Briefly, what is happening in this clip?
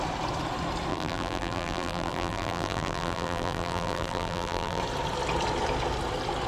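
Twin outboard motors running at low speed.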